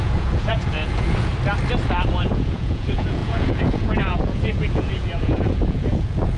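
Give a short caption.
Sportfishing boat's engine running steadily under way, with wind on the microphone, and men's voices calling out over it now and then.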